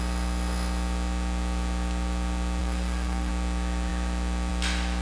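Steady electrical mains hum in the recording, a low drone with a ladder of even overtones above it. Two brief soft hisses come near the end.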